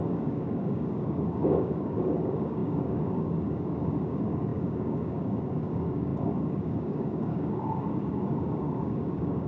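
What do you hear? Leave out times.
Seibu 001 series Laview electric train running at speed: a steady rumble of wheels on rail.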